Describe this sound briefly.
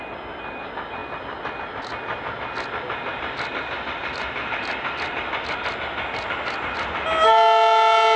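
Heritage Tait electric suburban train approaching, its wheels clicking over rail joints and growing louder as it nears.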